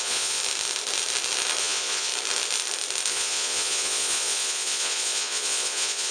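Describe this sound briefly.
Electric arc welding.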